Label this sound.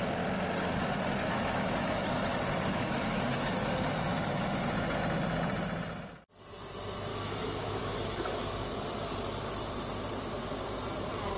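diesel engine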